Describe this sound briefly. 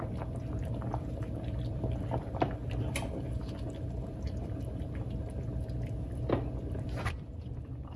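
Pot of chicken noodle soup simmering on an electric stovetop with fine crackly bubbling, while a ladle stirs it and knocks against the pot a few times. A steady low hum runs underneath.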